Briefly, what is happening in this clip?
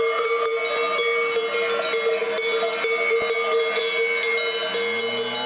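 Many cowbells on a herd of cows clanging continuously as the animals walk, layered ringing tones with frequent strikes.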